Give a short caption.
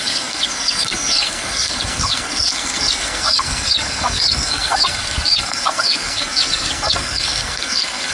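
A brood of chicks peeping continuously.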